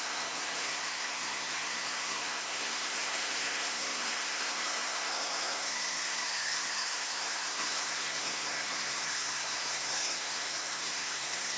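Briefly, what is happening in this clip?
Robot vacuum cleaner running: a steady whir from its motor and suction fan, with a few faint steady tones in it.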